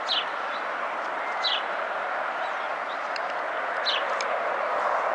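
Distant jet noise of a Boeing 757-300 airliner on final approach: a steady rush that grows slightly louder as the aircraft comes closer. A bird repeats a short falling chirp four times, every second or two.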